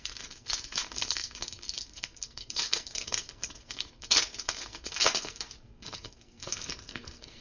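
Foil wrapper of a Pokémon card booster pack crinkling and tearing as it is opened by hand, in a run of irregular crackles. The loudest come about two and a half, four and a half and five seconds in.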